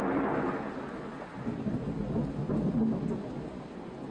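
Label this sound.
thunder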